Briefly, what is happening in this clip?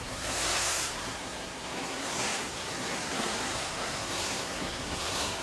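Seawater churned up by a cruise ship under way, rushing and splashing steadily.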